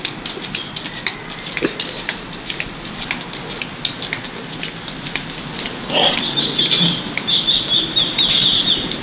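Footsteps of flip-flops slapping irregularly on a concrete path. About six seconds in, a high chirping sound joins.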